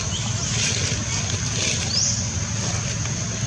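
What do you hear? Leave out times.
Outdoor ambience: a steady, high-pitched insect drone, with several short, high rising chirps and a low steady rumble underneath.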